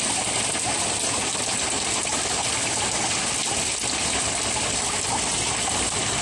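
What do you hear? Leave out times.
Steady rain falling: an even hiss dotted with many fine drop ticks.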